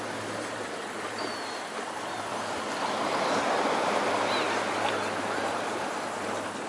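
Seaside outdoor ambience: a steady rushing hiss that swells louder about halfway through, over a low steady hum, with a few faint high chirps.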